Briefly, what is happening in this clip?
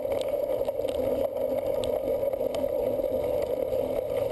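Steady loud rushing noise of a cyclocross bicycle being ridden in a race, heard up close, with scattered sharp knocks as it rides over bumps.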